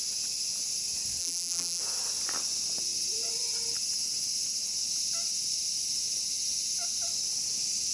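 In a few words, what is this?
insects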